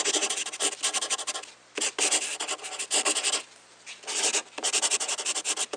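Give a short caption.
A pen scratching across a drawing surface as a line drawing is sketched, in quick rapid strokes grouped into bursts with short pauses between them.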